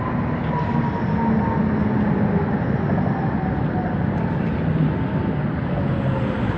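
Steady rumble of passing traffic, with a faint motor whine that slowly falls in pitch through the middle.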